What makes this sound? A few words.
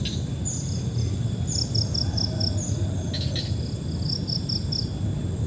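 cricket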